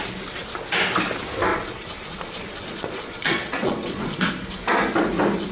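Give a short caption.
Wooden chess pieces being set down and the buttons of a mechanical analog chess clock pressed during fast blitz play: an irregular string of sharp clacks and taps.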